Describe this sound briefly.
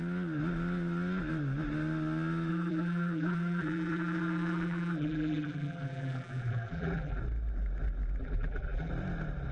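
Single-cylinder four-stroke Honda dirt bike engine pulling at steady throttle, its note wavering.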